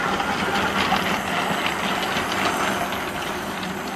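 Model train running steadily on the layout's track: the locomotive's small electric motor whirring, with the running noise of tinplate Hornby Dublo coaches on metal wheels.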